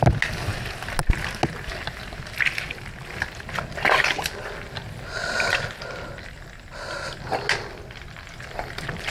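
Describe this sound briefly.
Footsteps and handling noise over sticks and mud: irregular sharp clicks and knocks with short rustles between them.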